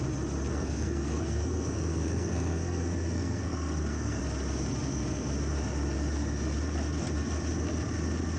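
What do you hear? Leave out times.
DIY electric snowmobile with an ME1115 electric motor being ridden over snow. Its track and drivetrain give a steady, loud, low drone, with a thin, steady high whine above it.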